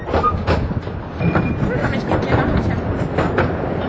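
Narrow-gauge railway carriage running along the track, heard on board: a steady rumble of the wheels with sharp clicks, often in close pairs, as the wheels pass over rail joints.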